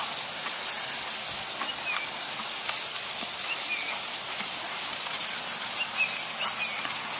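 Insects chirping in a steady, fast, high pulse, with the soft, regular hoofbeats of a horse trotting on arena sand and a few faint bird chirps.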